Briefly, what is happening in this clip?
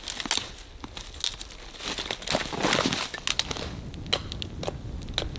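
Boots crunching through thin snow over dry brush, with sharp cracks of twigs and sticks snapping.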